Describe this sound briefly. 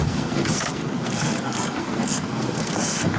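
Wind buffeting the microphone on an open boat at sea, over the steady low hum of the boat's engine running.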